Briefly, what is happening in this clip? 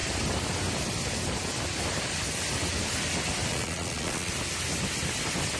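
Mosmatic TYR duct cleaner's rotating high-pressure water jets spraying inside a pipe, a loud, steady rushing hiss.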